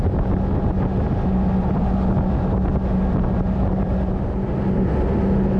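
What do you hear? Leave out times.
Boat's outboard motor running steadily under way, a constant drone with one strong low tone, with wind noise on the microphone.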